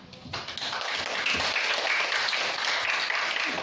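A small audience of students applauding, the clapping starting about half a second in and rising to steady applause.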